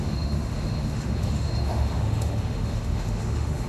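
Duck curry simmering in a pan on a clay stove, heard as a low, steady rumble.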